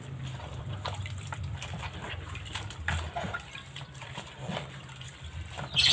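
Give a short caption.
Hands squeezing and swishing water spinach in a plastic basin of water.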